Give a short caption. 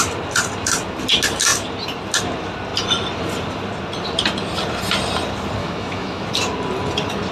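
Crisp, hollow pani puri shells cracking and crunching.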